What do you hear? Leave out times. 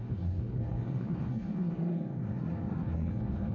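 Light aircraft piston engine running, its speed and loudness shifting several times, with scattered knocks from handling.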